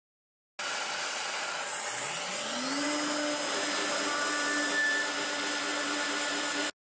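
CNC spindle running at high speed while a single-flute carbide endmill mills into a block of 5083 aluminium, a steady whirring noise with a hum that rises in pitch and then holds steady. It starts suddenly about half a second in and cuts off abruptly near the end.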